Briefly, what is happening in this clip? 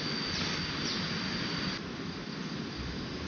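Forest ambience.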